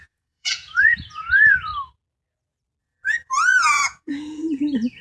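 Amazon parrot whistling: two rising-and-falling whistles about a second in, then a louder arching whistle a little past three seconds, followed by a lower, level-pitched call near the end.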